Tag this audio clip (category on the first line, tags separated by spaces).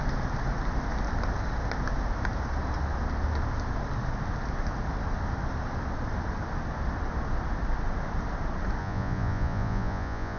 Soundscapes > Nature
alice-holt-forest natural-soundscape artistic-intervention field-recording raspberry-pi nature data-to-sound soundscape Dendrophone sound-installation weather-data modified-soundscape phenological-recording